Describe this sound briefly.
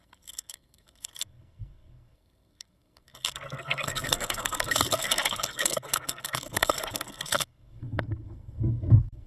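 Spinning reel's drag ratcheting as a fish takes the bait and pulls line off.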